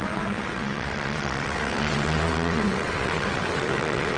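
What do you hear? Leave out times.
Steady road traffic noise along a city street, with indistinct voices mixed in.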